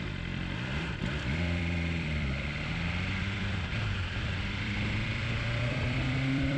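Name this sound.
motorcycle engine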